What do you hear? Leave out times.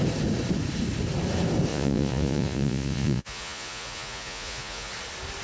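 GWR Large Prairie 2-6-2T tank locomotive standing with steam hissing steadily.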